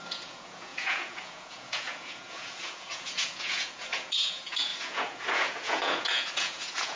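Rustling and small clicks and knocks as a paper shopping bag and the things in it are handled, sparse at first and busier from about two and a half seconds in.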